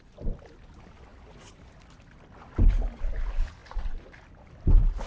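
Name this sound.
shark splashing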